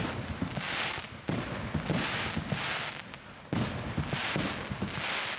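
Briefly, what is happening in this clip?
A 36-shot, 2-inch (50 mm) mortar-style firework cake firing.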